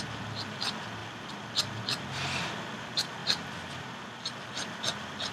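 Pen nib scratching on a paper card in quick, short, irregularly spaced strokes, each a brief scratch, with a softer, longer stroke about two and a half seconds in.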